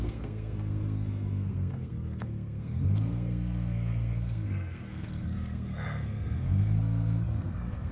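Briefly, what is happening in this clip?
Off-road SUV engine revving up and down in repeated swells while the vehicle crawls over a rough, rutted forest trail.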